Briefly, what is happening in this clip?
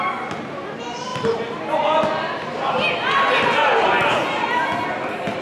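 Indoor soccer in a large echoing hall: overlapping voices of players and onlookers calling out, with a few sharp thuds of the soccer ball being kicked.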